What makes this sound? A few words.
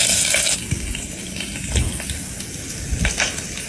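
frying steak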